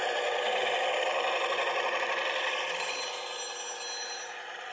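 H0 model train running along three-rail track with the camera on board: a steady, close, rattling rolling noise from the wheels and motor. It is louder inside the tunnel and drops a little as the train comes out into the open about three to four seconds in.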